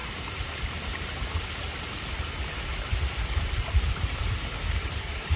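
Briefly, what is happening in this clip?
Steady, soft hiss of running water at a garden pond.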